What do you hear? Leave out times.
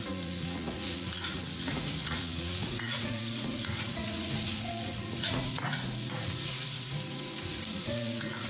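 Shrimp, onion and chili sizzling in hot oil in a steel wok as they are stir-fried, with repeated sharp clinks and scrapes of a metal spatula against the wok.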